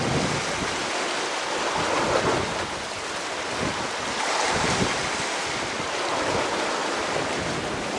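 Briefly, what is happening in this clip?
Sea waves washing against a rocky shore, with wind buffeting the microphone; the sound swells and ebbs.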